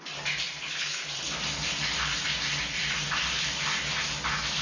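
Water gushing from open shower supply lines in a wall rough-in box and splashing onto a tiled shower floor, as the lines are flushed before the valve cartridge is installed. The flow comes on at full strength just after the start and then runs as a steady rushing splash.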